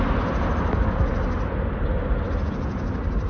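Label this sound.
vehicle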